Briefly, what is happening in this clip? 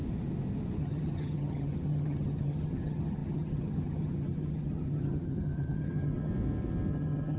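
Airbus A320 with IAE V2500 turbofans heard from inside the cabin while taxiing: a steady low engine rumble.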